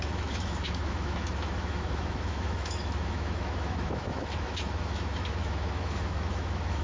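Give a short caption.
Drilling rig machinery running with a steady low drone, broken by a few sharp metal clanks as the rig tongs are swung and latched onto the drill pipe.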